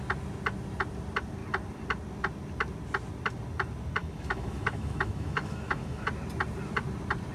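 Truck cab turn-signal indicator ticking evenly, about three ticks a second, over the steady low rumble of the diesel engine running.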